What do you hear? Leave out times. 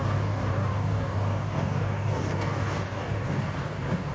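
Tractor's diesel engine running steadily under load as it pulls and drives a small baler, with a constant low hum that grows louder as the machine comes closer.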